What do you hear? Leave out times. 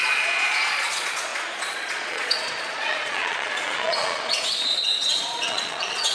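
Live sound of an indoor basketball game: players' and spectators' voices and a basketball dribbling on a hardwood gym floor.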